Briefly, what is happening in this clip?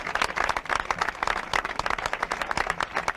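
A crowd clapping, many hands at once in a dense, irregular patter of claps.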